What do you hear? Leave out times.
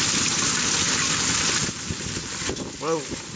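Torrential thunderstorm rain pouring down and spattering on the ground and vehicles, a dense steady hiss with fine patter.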